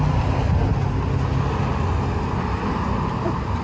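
Road traffic going by close at hand: car engines and tyre noise, a steady rumble with a hiss of tyres on the road.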